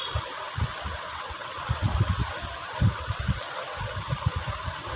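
Small jewellery pieces being handled, with irregular soft thumps and a few faint light clicks over a steady background hiss.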